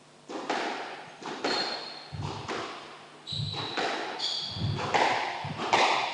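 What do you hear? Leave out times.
Squash rally on a glass-backed court.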